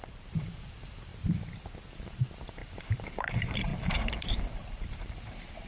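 Muffled underwater sound picked up by a camera in a waterproof housing: irregular low knocks and thumps from water movement and handling of the housing, with a cluster of sharper clicks about three to four seconds in and one more near the end.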